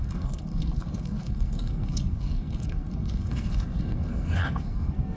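A young red fox biting and chewing raw chicken hearts taken off a feeding stick: a run of quick, irregular clicks of teeth and jaws over a low steady rumble.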